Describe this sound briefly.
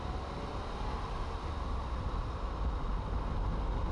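A car driving on city streets.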